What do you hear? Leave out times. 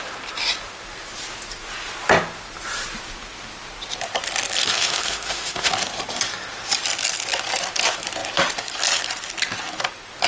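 Cardboard packaging being handled and opened, with scattered sharp clicks and knocks.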